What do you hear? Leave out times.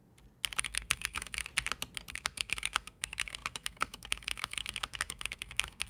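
Typing on a Melgeek Modern 97 gasket-mount mechanical keyboard with Kailh Sonic 53 switches: a fast, steady run of high-pitched, poppy keystrokes.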